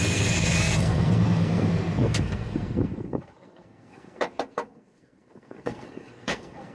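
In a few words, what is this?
truck engine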